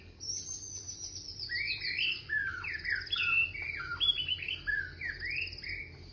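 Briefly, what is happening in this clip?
Birds singing.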